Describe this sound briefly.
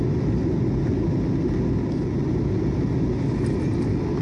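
Jet airliner cabin noise heard from a window seat: a steady low roar of the engines and rushing air, unchanging throughout.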